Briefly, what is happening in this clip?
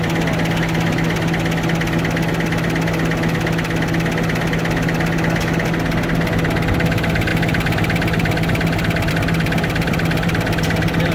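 Automatic 4-lane facial tissue folding machine running steadily.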